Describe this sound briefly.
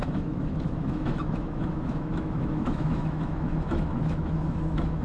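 A car on the move: steady engine and road noise, the engine note slowly rising and falling as it speeds up and slows, with scattered sharp clicks and knocks.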